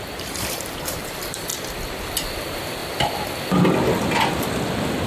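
Steady rush of a fast-flowing river, with a few light clicks and a brief wet rustle about three and a half seconds in as a hand handles raw squid pieces and crabs.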